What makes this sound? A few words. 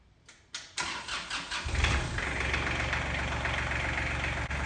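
tractor engine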